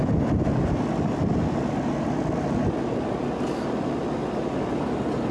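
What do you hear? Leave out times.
Steady running noise of an outdoor central air-conditioner condenser unit close by, with wind rumbling on the microphone.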